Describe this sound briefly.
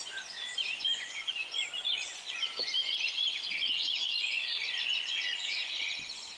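Dense chorus of many small songbirds chirping and twittering, swelling and fading in loudness.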